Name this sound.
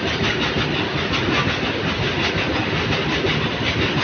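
freight train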